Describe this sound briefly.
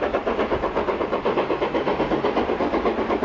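A steam locomotive working hard as it approaches.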